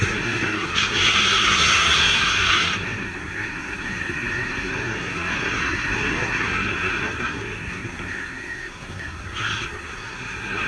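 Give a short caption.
Wind rushing over the camera microphone during a paraglider flight.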